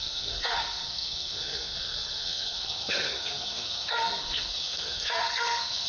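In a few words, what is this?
dog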